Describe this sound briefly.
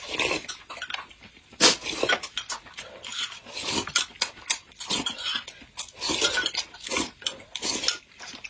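Close-miked eating sounds from two people: wet slurping from spoons and chewing, with spoons clinking against glass cups.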